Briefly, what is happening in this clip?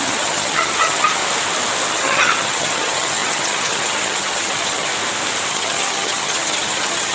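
Heavy rain pouring steadily onto a lawn and a puddled dirt yard: a dense, even hiss.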